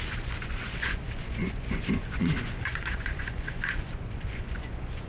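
Clear plastic packaging bag crinkling and rustling as it is handled, in irregular quick crackles.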